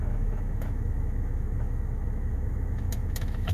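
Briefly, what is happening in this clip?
Kia Amanti's 3.8-litre V6 idling steadily at just under 1,000 rpm, heard from inside the cabin, quiet and without knocking even as the oil pressure warning flickers; the owner suspects worn cam or crank and rod bearings losing oil pressure.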